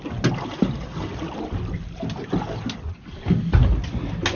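Water lapping and splashing against the hull of a small fishing boat, with scattered sharp knocks and clicks from fishing gear being handled.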